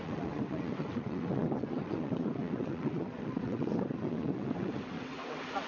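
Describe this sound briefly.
Small waves washing on the shore with wind buffeting the microphone and indistinct voices.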